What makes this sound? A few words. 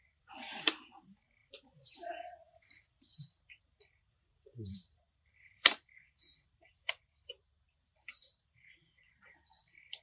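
bird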